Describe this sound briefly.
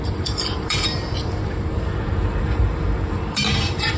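Metal spoon and fork clinking in a stainless steel pan while flaking steamed fish: a handful of sharp separate clinks.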